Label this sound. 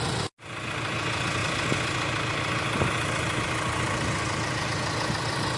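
excavator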